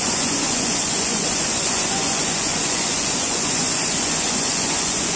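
Waterfall rushing steadily: an even, unbroken noise of falling water.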